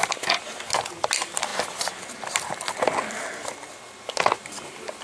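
Handling noise from a camera being fitted onto a tripod head: scattered clicks and knocks, a short rustle about two and a half seconds in, and a quick cluster of taps near the end.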